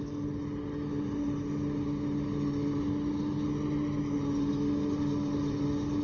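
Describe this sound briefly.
New Holland self-propelled forage harvester chopping standing corn for silage, its engine and cutterhead running as a steady, loud hum under load.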